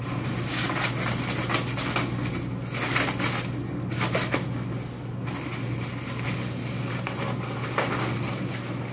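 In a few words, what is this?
plastic wrap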